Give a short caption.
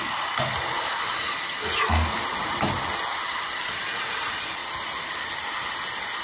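Sliced garlic frying in oil in a stainless steel saucepan: a steady sizzle, with a few sharp taps of chopsticks against the pan as the chips are stirred.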